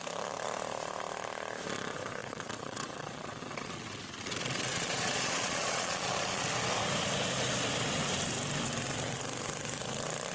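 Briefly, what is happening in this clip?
Small engines of racing garden tractors running hard and droning steadily, growing louder and fainter as the tractors circle the dirt oval.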